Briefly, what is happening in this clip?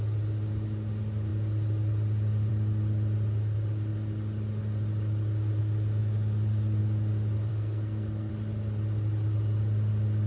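The Dornier 228's twin Garrett TPE331 turboprop engines and propellers in cruise, heard from inside the cabin as a loud, steady low drone.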